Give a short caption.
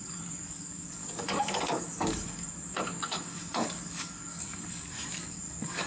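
Rear side-hinged doors of a Toyota Land Cruiser 70-series being unlatched and swung open: a string of metallic clicks and knocks from the latches and hinges, the right door carrying the spare tyre.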